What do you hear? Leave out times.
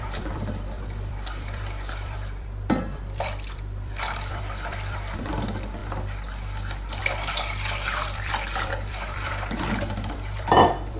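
Balloon whisk stirring a thin custard mixture of eggs, sugar, flour and milk in a stainless steel pot: the liquid swishes and the whisk scrapes and clicks against the pot.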